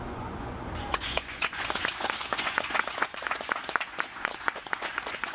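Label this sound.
applause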